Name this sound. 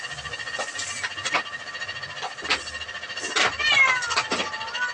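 cat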